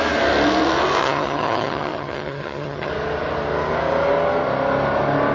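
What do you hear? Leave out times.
Drag-race launch.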